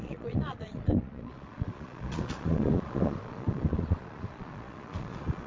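Brief, indistinct voices over a steady background hum.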